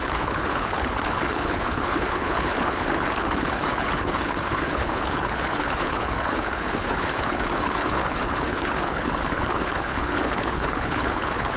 Sound effects > Natural elements and explosions
Heavy Rain with water dripping on a saturated coy mat recorded with a Zoom H6